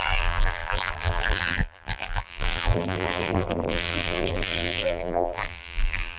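Water rushing and splashing down a water slide, then a plunge into the pool: churning, bubbling water loudest in the middle, followed by lighter splashing as it breaks the surface near the end.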